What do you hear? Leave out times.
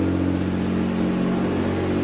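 A motor vehicle's engine running close by, its pitch shifting up and down in steps.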